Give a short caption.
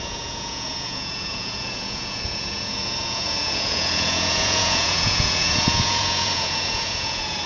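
Flying Gadgets T43 coaxial RC helicopter in flight: a high motor and gear whine whose pitch wavers up and down as the throttle changes, swelling louder several times as it comes closer.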